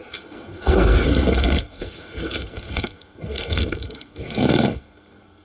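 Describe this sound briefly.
Rustling and rubbing handling noise in a few short bursts.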